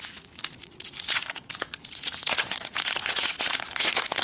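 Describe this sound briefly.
Foil wrapper of a 1991 Topps Stadium Club baseball card pack being torn open and crinkled by hand.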